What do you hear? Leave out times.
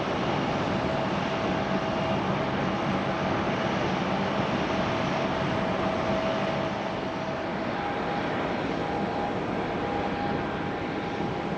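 Steady jet aircraft noise on the apron.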